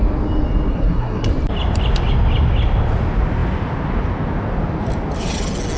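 Steady low rumble of traffic on the bridge overhead. A few short high chirps come around two seconds in, and a hiss starts about five seconds in.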